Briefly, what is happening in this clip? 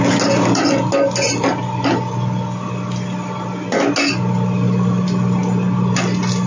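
A steel ladle scraping and clinking against a metal cooking pot as masala is stirred on a gas stove.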